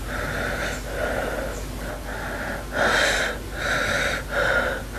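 A wounded man breathing quickly and heavily through a cloth held over his mouth, nearly two breaths a second, louder from about three seconds in.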